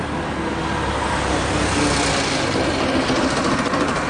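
Street traffic, with a motor vehicle's engine rumble passing close by and swelling slightly through the middle.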